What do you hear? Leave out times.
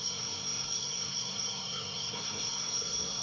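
Skyfire SVM1 CNC vertical mill cutting aluminium under flood coolant.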